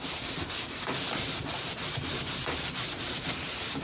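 Yellow foam buffer pad rubbing in quick circles over a liming-waxed painted wood panel: a faint, repeated rubbing as the excess wax is wiped off.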